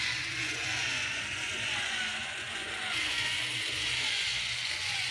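Small electric motor and plastic gearbox of an ARTEC Running Meow Light toy car whirring steadily as it drives itself across a table on electricity stored in its capacitor, the pitch wavering slowly up and down.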